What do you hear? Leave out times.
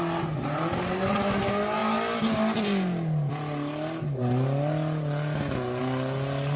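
Maruti Suzuki Gypsy 4x4's engine revving hard under load, its pitch rising and falling again and again as it crawls up a rocky slope.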